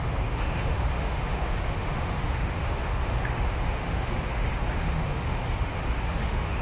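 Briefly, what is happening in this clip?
Steady background hiss, with a few faint light ticks.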